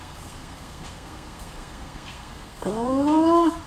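A single drawn-out vocal call, rising in pitch and then holding, under a second long, about three seconds in, over a steady low hum.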